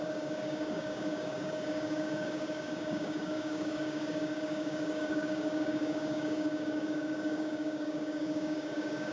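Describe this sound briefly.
Boeing 767 airliner on final approach with its landing gear down, the steady whine and rush of its twin jet engines at approach power, with a low hum and a higher tone held at an even pitch.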